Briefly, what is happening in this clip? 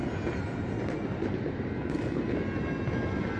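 New Year's fireworks and firecrackers going off all over a city: a dense, nonstop crackle of many bangs near and far.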